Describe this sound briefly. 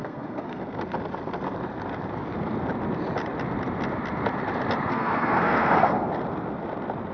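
Electric skateboard rolling over rough asphalt: a steady rush of wheels on the road mixed with wind on the microphone, with scattered clicks and knocks from cracks and bumps.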